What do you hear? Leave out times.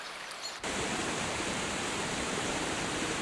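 Mountain stream rushing over boulders.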